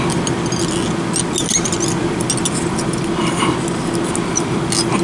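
Small clicks and light handling noises of fingers working fly-tying materials on the hook in a vise, over a steady faint hum; a sharp double click a little under one and a half seconds in is the loudest.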